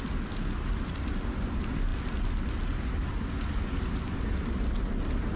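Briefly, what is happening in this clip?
Steady outdoor ambience during a snowfall.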